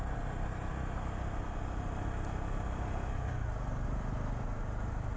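Bajaj Pulsar N250's single-cylinder engine running steadily as the motorcycle cruises at about 30 km/h, heard from the rider's seat with a heavy low rumble of road and wind noise.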